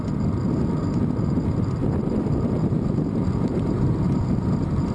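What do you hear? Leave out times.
Wind buffeting a handlebar-mounted GoPro Hero 2 on a moving bicycle, mixed with tyre and road rumble from the pavement.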